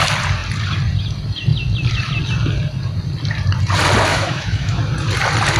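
Harbour water lapping and sloshing against moored boat hulls, swelling up a few times, over a low steady rumble.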